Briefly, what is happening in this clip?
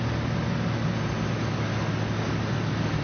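A Columbia 350's six-cylinder Continental piston engine and propeller drone steadily, heard inside the cabin as the plane descends on approach to land.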